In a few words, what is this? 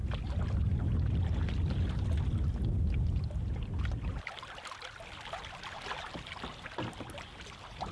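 canoe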